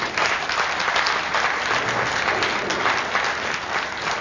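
Audience applauding with many rapid overlapping hand-claps, steady throughout.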